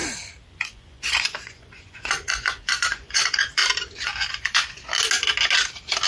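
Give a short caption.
Small plastic parts and wires of a mini UV nail dryer being handled.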